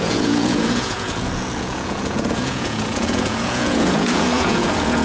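Enduro motorcycle engine revving as the bike pulls away, its pitch rising and falling with the throttle. A couple of sharp clicks come near the end.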